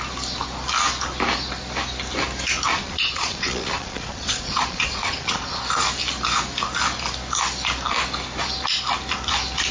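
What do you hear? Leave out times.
Close-miked eating.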